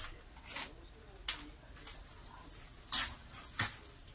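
Dressed glass-noodle salad being tossed with a utensil in a stainless steel bowl: scattered short wet squishes and scrapes, a cluster of them about three seconds in.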